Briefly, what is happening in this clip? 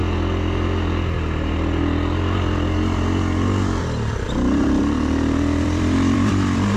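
KTM EXC enduro dirt bike engine running as it is ridden along a rough trail, its revs rising and falling with the throttle.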